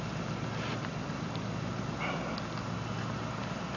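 Steady low outdoor rumble with no clear single source.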